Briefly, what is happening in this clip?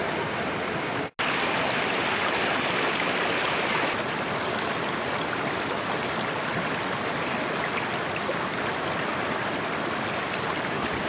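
Shallow rocky stream running over stones: a steady rush of water.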